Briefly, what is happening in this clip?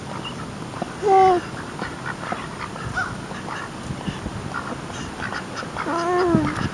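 Domestic ducks crowding around at close range.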